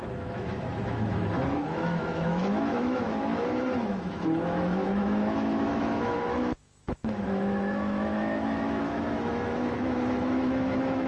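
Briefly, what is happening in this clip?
Ford Escort Mk 2 rally car's engine heard from inside the cabin at stage speed, its revs climbing and falling again and again through gear changes.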